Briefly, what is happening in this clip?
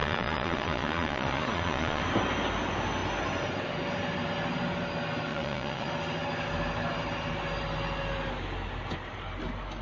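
Garbage truck's diesel engine running at low idle.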